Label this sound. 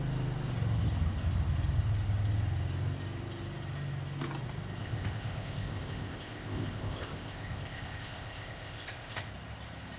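engine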